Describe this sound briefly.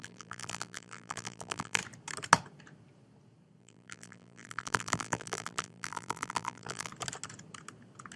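Fast typing on a computer keyboard.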